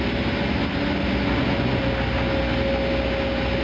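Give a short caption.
Kobelco SK200 Geospec hydraulic excavator's diesel engine running steadily under load, with a high whine held over it, as the machine works its boom and bucket.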